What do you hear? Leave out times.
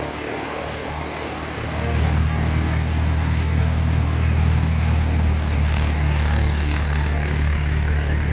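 Single-engine light aircraft's piston engine and propeller running steadily at low power.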